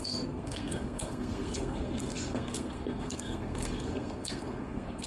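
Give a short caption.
Eating sounds: chewing and sucking at a piece of curried chicken held in the fingers.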